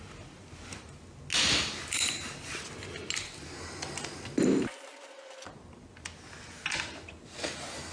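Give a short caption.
Ratchet and socket on the 12mm oil drain bolt of a dirt bike engine: a handful of separate sharp metallic clicks and clinks as the bolt is loosened.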